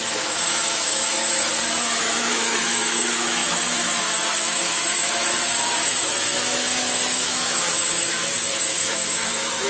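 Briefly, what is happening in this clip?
Small quadcopter's electric motors and propellers running steadily in flight, with a thin high whine held on top.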